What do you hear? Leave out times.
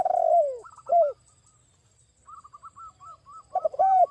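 A spotted dove and a zebra dove cooing together.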